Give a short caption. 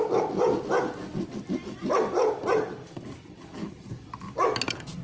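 A dog barking in two quick runs of barks.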